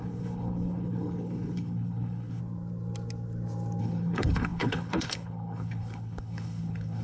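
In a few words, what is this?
motor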